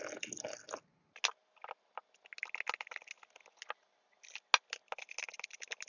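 Hot water poured from a plastic measuring jug into a plastic deli cup of dry fruit-fly culture powder, running for about a second and a half. After that comes a spoon stirring and scraping the damp, pasty media against the cup, as a string of irregular crunchy scrapes and taps.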